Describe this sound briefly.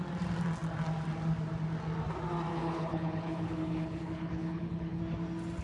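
Race car engine idling steadily.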